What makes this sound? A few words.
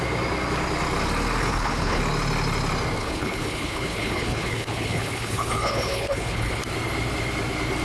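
bus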